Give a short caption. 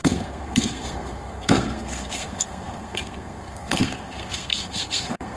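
Large kitchen knife chopping a raw whole turkey on a wooden stump chopping block: about five sharp chops at uneven intervals, with quieter cutting in between.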